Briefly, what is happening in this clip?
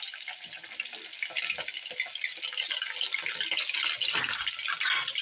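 Hot oil sizzling and crackling around coated chicken drumsticks deep-frying in an aluminium pan. It starts faint and grows louder and busier as more pieces go into the oil.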